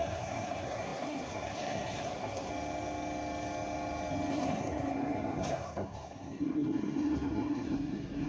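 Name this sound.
drill spindle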